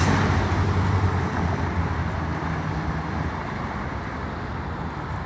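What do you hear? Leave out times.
Street traffic: cars and a semi-trailer truck drive past, their engines and tyres giving a steady rush with a low engine drone.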